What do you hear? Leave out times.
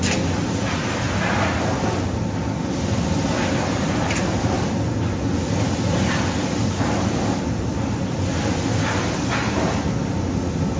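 Hand-held powder coating gun spraying powder.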